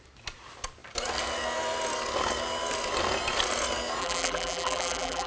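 A couple of light clicks, then an electric hand mixer starts about half a second in and runs steadily, its beaters working sour cream into thick cream cheese batter.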